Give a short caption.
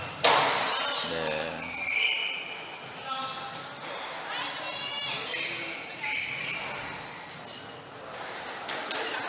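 Squash ball struck by rackets and smacking off the court walls, with sharp impacts.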